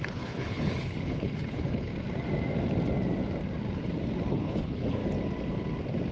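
Wind buffeting the microphone on an open boat on the water, a steady low rumble, with a couple of small clicks right at the start.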